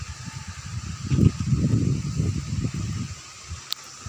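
Wind buffeting the phone's microphone in uneven gusts, with a sharp click just before the end.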